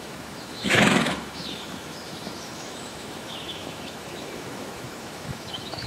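A ridden horse snorts once, a short breathy blow about half a second in. Faint hoofbeats thud on the sand arena near the end, with birds chirping throughout.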